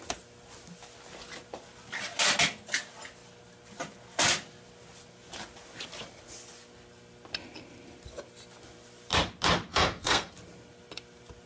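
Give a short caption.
Small hammer tapping a pin into a Poulan chainsaw oil pump housing resting on a wooden block.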